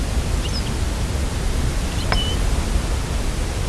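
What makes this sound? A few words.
songbird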